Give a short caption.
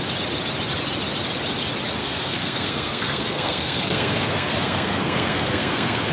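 Steady rush of a wide row of waterfall cascades, an even hiss that holds without a break.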